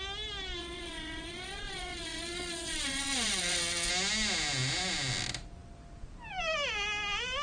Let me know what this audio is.
Sound effects > Objects / House appliances
I recorded a noisey squeaking wardrobe door hinge using a ZOOM H4 digital recorder.